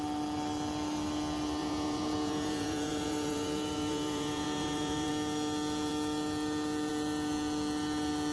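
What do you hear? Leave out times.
CNC oscillating knife cutting machine running, its knife head giving a steady buzzing hum as it cuts sheet material, over a low rushing noise.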